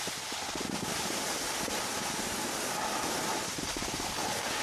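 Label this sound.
snowboard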